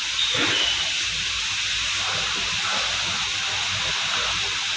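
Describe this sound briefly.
A steady, even hiss that does not change.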